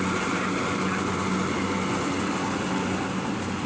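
Kubota DC70 rice combine harvester running steadily while harvesting, its diesel engine giving a constant low drone under load.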